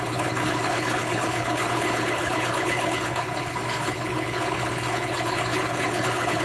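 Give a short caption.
Drill press motor running steadily while its bit is fed down into a wooden pen blank clamped in the vise.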